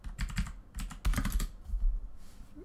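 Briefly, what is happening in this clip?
Typing on a computer keyboard.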